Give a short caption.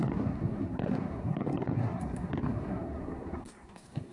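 Aerial firework shells bursting in quick succession, a string of sharp booms and crackles.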